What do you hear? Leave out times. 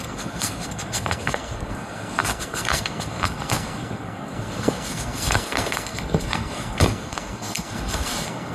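Paper gift bag and card rustling and crinkling as they are handled, in scattered short crackles and taps.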